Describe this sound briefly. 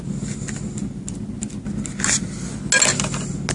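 Handling noises of paper and a pen: scattered sharp clicks and knocks.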